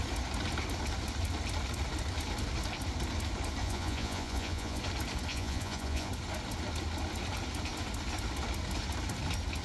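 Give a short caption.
Ballast regulator working along railway track: its diesel engine runs steadily while the rotating sweeper brush churns and flings ballast stones off the sleepers with a gritty rushing noise.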